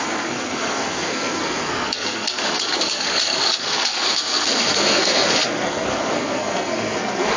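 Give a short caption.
Automatic labelling machine running on a bottle conveyor line.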